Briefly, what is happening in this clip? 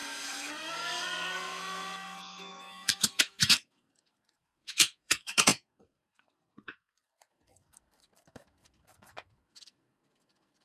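Benchtop thickness planer running as boards are fed through, its motor pitch dipping and recovering over and over as it takes each cut.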